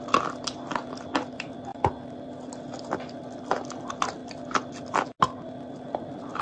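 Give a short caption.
Close-miked biting and chewing of a crumbly, powdery chalk-like block: many sharp crunches and wet chewing sounds at an uneven pace, over a steady low hum.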